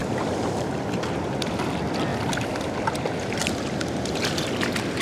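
Steady hiss of shallow ocean wash running over a rock shelf, with scattered small splashes and ticks.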